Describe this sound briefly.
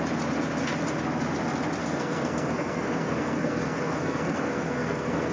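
Electric shredder-chipper machine running and shredding plant material: a steady motor hum under a continuous grinding, crushing noise.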